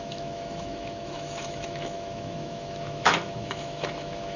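A single short bite into a chocolate-glazed choux eclair about three seconds in, then a few faint mouth clicks of chewing, over a low steady room hum.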